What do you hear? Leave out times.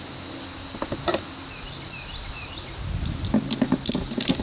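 Ratchet strap being cranked tight: a couple of single clicks.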